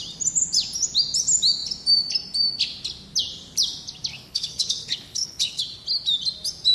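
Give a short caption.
White-eye (Zosterops, 'pleci') singing: a fast, nearly unbroken stream of high twittering chirps and trills, with only brief pauses.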